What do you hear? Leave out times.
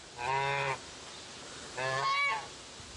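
Domestic geese honking.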